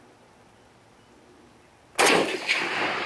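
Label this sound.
rifle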